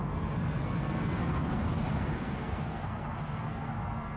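A car driving past on a race-track straight: its noise swells to a peak about two seconds in, then fades as it moves away.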